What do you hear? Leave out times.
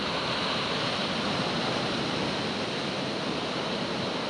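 Small ocean surf breaking and washing up the beach in a steady rushing hiss.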